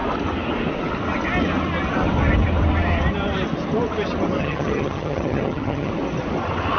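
Boat engines running on the water under a steady rumble of wind on the microphone, with indistinct voices in the background.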